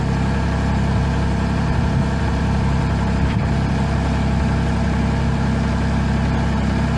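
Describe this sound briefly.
Perkins 2.5-litre three-cylinder diesel of a 1979 Massey-Ferguson 30B backhoe running at a steady idle.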